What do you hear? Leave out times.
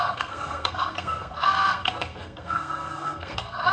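Cricut Joy cutting machine cutting Smart Vinyl without a mat: its motors whine in short, stop-start pitched bursts as the blade carriage and rollers move the vinyl.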